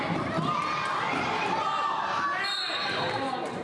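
Many children's voices shouting together with a crowd cheering, over the bounce of a basketball on the court.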